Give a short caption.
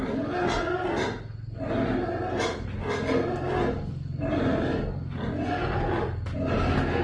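Penned pigs squealing and grunting in irregular, overlapping calls, the noise of pigs waiting to be fed.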